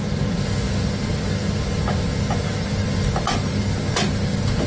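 A wooden rolling pin knocks sharply twice on the worktop, about two-thirds of a second apart, over a steady low hum.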